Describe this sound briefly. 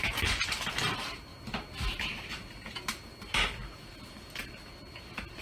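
Irregular light clicks and taps.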